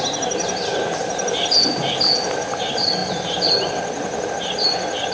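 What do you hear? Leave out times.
Outdoor ambience with a high, fast insect trill.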